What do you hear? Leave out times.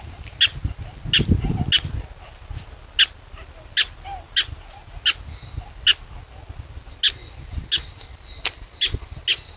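Black-tailed prairie dog barking.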